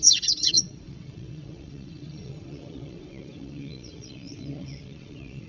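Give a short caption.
Double-collared seedeater (coleiro) singing.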